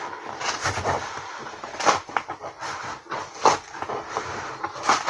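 Small cardboard shipping box being worked open by hand: irregular scraping and crackling of the cardboard, with a few sharper, louder scrapes or rips.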